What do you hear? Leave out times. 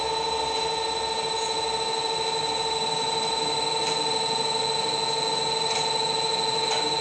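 Steady electrical whine and hum from a Lenze SMVector frequency inverter running under test after repair, several fixed tones held without change. A few faint clicks come in along the way.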